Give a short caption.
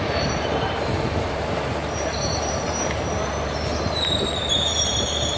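Passenger train of Indian Railways coaches running through a station behind an electric locomotive: a steady rumble of wheels on rail.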